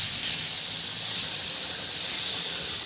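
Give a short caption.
Potato pieces shallow-frying in hot oil in a kadai, a steady sizzle. They are being fried until reddish-brown.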